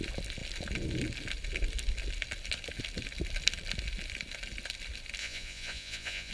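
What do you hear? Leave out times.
Underwater ambience picked up by a submerged camera: a steady crackling hiss with scattered sharp clicks over a low rumble.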